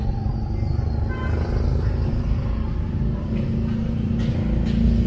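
Steady low rumble of passing motor traffic, with a short horn toot about one and a half seconds in.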